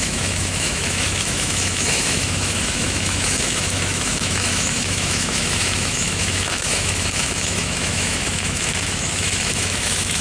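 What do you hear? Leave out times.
Fish sizzling as they grill on a hot stone slab over a wood fire, with occasional sharp crackles and pops.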